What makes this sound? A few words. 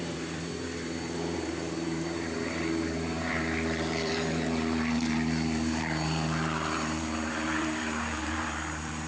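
airplane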